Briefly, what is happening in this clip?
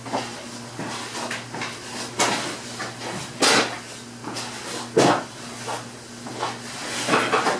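A low, steady hum with scattered light clicks and knocks.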